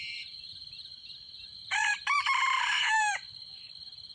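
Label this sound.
rooster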